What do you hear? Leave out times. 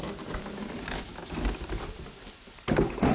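Wooden hood of an antique longcase (grandfather) clock being handled and slid onto the case: soft shuffling and rubbing.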